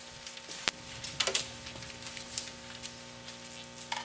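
Room tone with a steady hum, broken by a few short clicks and knocks: one sharp click about a second in, a quick cluster of knocks just after, and fainter ticks near the end.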